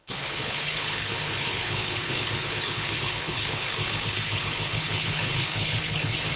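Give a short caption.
Cordless impact driver driving a 6.5-inch GRK structural bolt through a steel strut channel into a wooden wall stud. A few short trigger bursts come first.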